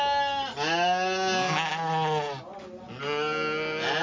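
Sheep bleating: three long bleats one after another, each rising and then falling in pitch, the middle one the longest.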